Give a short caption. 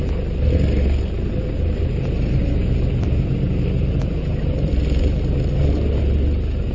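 Toyota Hilux four-wheel drive crawling up a rough, rocky track: the engine runs under load with a steady low rumble, its revs rising and falling a few times, while the body and suspension knock and rattle over the rocks.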